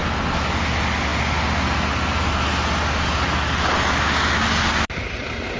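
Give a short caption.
Fire engine's motor running steadily to drive its pump while a deck monitor jets water: a low hum under a broad hiss.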